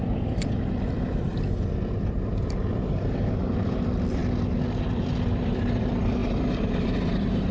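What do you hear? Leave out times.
Minn Kota bow-mount electric trolling motor running with a steady low hum.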